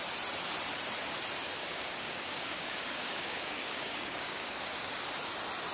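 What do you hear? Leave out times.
Swollen river in flood, fast brown water rushing past half-submerged bushes as a steady, unbroken rush of water noise.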